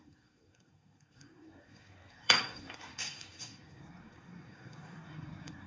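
A ceramic plate set down on a marble countertop: one sharp clink about two and a half seconds in, followed by a softer knock.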